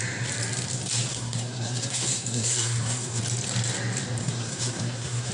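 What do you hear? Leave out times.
Aluminium foil crinkling and light metallic clicks and ticks as a foil-wrapped baked chicken is opened, over a steady low hum.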